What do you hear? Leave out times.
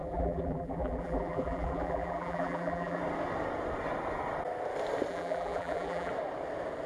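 Steady motor noise with pitched lines that rise and fall, changing abruptly several times as the shots change.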